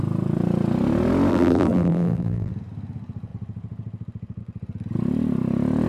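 Cleveland CycleWerks Ace motorcycle pulling away under acceleration. The revs climb for about two seconds, fall away sharply as it changes up, run lower and steadier, then climb again near the end.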